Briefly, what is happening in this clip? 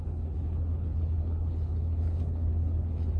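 Steady low engine rumble heard from inside a car cabin.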